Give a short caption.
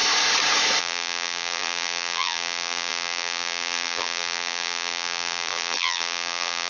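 Short squeaks of steel vise parts rubbing as a Stanley Yankee No. 992 vise is slid and screwed back together.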